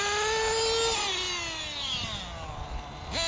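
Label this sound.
RC car engine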